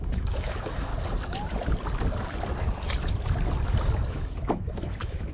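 Wind buffeting the microphone in a steady low rumble, over choppy water lapping and splashing against a kayak's hull, with a few short slaps of water.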